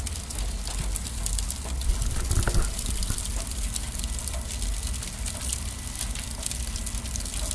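Cardboard burning: a steady crackle of many small pops over a low rumble, swelling louder about two to three seconds in.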